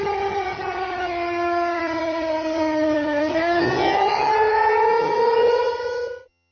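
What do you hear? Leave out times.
ASC T-128 electromechanical warning siren wailing as its horn rotates, recorded on an iPhone 11 microphone. Its single tone falls, rises, falls again and rises again, and the sound swells and ebbs as the horn turns.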